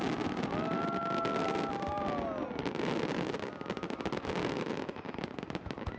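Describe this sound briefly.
Fireworks display going off.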